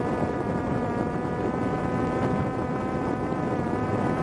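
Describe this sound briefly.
Parrot Disco fixed-wing drone's electric motor and rear pusher propeller whining in flight over a rush of air.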